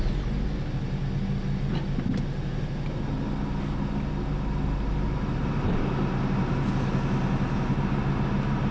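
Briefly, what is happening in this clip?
A 2014 Audi S3's turbocharged 2.0-litre four-cylinder engine starting: a couple of clicks.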